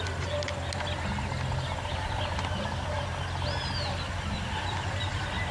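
Wild birds calling in the open: two arched, whistled notes about four seconds apart and scattered faint chirps. A few sharp clicks and a low steady hum run underneath.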